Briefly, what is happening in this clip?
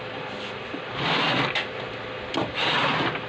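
Small items being handled and set down on a wooden workbench.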